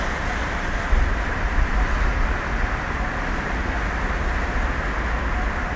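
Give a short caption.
Wind buffeting an outdoor microphone: an unsteady low rumble over a steady hiss of wind and sea, with no distinct events.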